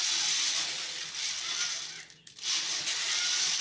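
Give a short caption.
Coffee beans crackling and rattling as they tumble in a hand-cranked drum roaster over a wood fire: the dense, steady cracking marks the roast reaching the point to take it off.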